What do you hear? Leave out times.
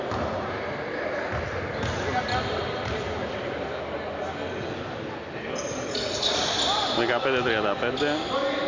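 A basketball game in a large gym: the ball is dribbled on the hardwood floor while players and spectators call out, with the sound echoing around the hall.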